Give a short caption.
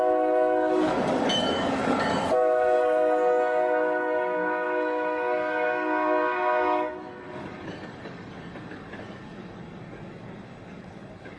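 EMD GP9 diesel locomotive's air horn sounding four blasts for a road crossing, the last held longest. After the horn stops, the locomotive and its freight cars rumble past at a lower level.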